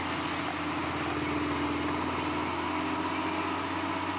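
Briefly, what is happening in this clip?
A small motorcycle passes close by early on, and the engine note of a large truck drawing away down a dirt road keeps up a steady hum.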